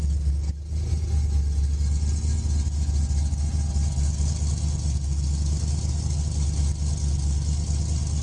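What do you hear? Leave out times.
Supercharged small-block Chevrolet V8 with a top-mounted blower idling steadily.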